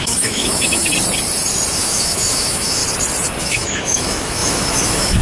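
Insects droning outdoors in a steady high-pitched buzz that stops about four seconds in. Near the end a sudden loud low rumble of wind buffeting the microphone cuts in, from the ride.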